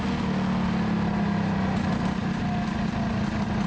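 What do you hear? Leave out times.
Dirt-track race car's engine heard from inside the cockpit at racing speed. The revs fall and rise in long sweeps several times.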